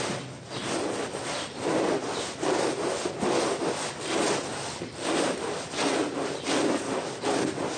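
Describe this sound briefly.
Stiff plastic-bristled push broom scrubbing a soapy, wet rug on concrete in quick, steady back-and-forth strokes, each a wet rasping brush sound.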